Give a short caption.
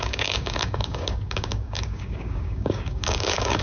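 A British Longhair cat biting and kicking a crinkly fabric toy: irregular crinkling, crunching and rustling of the toy's material.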